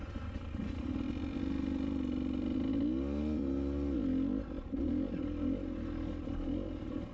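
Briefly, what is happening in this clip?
300 dirt bike engine running under changing throttle on the trail.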